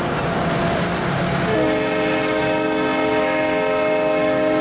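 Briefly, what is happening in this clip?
Passenger train cars rolling past with steady wheel-on-rail noise.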